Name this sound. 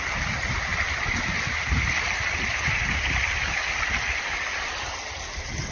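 drain pipe water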